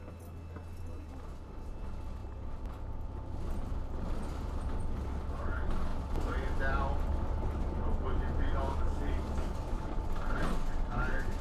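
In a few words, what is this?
bus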